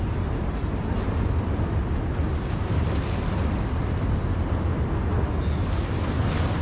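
Wind buffeting the microphone on an open waterfront: a steady low rumble with a fainter hiss above it.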